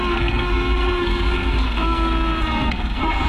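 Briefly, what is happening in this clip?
Side-by-side UTV engine running as it drives along a dirt trail, heard from onboard, its pitch rising and falling with the throttle over a steady low rumble.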